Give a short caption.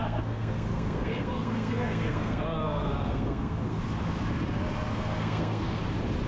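A motorboat under way: a steady engine hum with wind buffeting the microphone and water noise from the hull.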